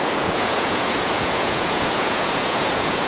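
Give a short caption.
Glacial meltwater of the Aare rushing out from the Oberaar Glacier's portal: a loud, steady rush of fast-flowing water.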